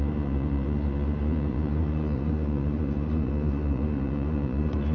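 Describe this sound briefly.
Steady drone of an airliner's cabin in cruise: engine and airflow noise heard from inside, with a constant low rumble and a few steady hum tones over it.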